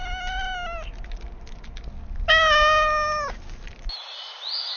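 A kitten meowing twice, each meow about a second long, the second one louder. Near the end birds start chirping.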